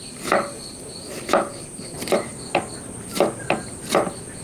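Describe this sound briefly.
Large knife chopping peeled tender bamboo shoot on a wooden cutting board.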